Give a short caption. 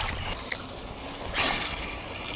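Water sloshing against a small boat, with scattered knocks and splashes as a largemouth bass is released back into the pond.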